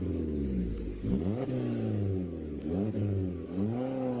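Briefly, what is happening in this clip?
MG3 hatchback with a stainless cat-back exhaust accelerating away, the engine note climbing and dropping repeatedly as the revs rise and fall. Later it settles to a steadier drone.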